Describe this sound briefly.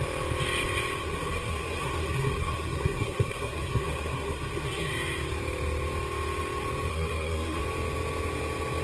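Go-kart engine running at speed, heard from on board the kart, with a steady buzzing note.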